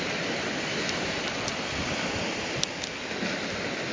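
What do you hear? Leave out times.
Sea surf washing in and out with wind buffeting the microphone.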